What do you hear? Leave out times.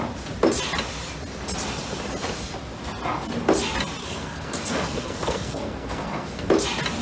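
Industrial plastics machine running behind its guard.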